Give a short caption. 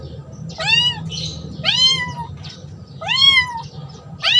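Kitten meowing over and over, calling for its companion.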